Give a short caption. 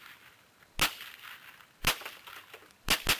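Marlin semi-automatic .22 rifle firing ten shots.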